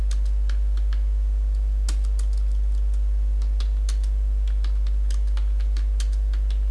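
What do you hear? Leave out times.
Computer keyboard being typed on in short, irregular runs of keystrokes, over a steady low hum.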